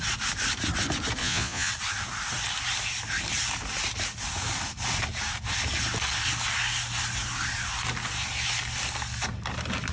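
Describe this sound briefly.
A palm rubbing thin rice paper down onto a gel printing plate to burnish the print: a dry, hissing rub made of quick back-and-forth strokes.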